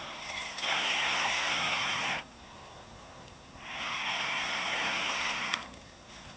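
Long breaths blown into a smouldering bundle of dry fern tinder to coax it into flame: two steady hisses of about two seconds each with a pause for breath between. A single sharp crackle comes at the end of the second breath.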